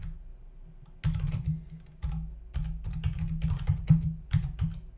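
Computer keyboard being typed on: several quick runs of key clicks with short pauses between them, as a command is typed out.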